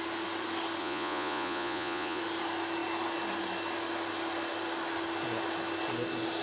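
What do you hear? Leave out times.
Krisbow canister vacuum cleaner running steadily: an even motor hum with a rush of air through the hose and floor nozzle.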